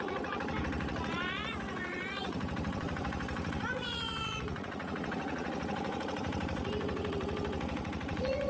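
Small motorboat's engine running steadily under way, a rapid even pulsing that does not let up, with short voice sounds from the passengers over it.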